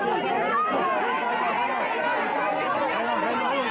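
A crowd of protesters shouting and talking over one another, many voices at once in a loud, continuous clamour with no single voice standing out.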